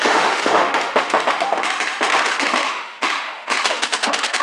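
Paintball markers firing reball rubber balls in rapid, overlapping volleys, many shots a second, echoing in a sports hall, with a brief lull about two and a half seconds in.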